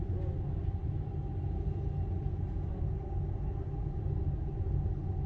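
Steady low rumble of a Dubai Metro train running between stations, heard from inside the cabin, with a faint steady hum above it.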